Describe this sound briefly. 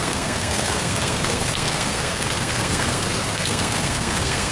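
Steady rain, a dense even hiss with scattered ticks of single drops.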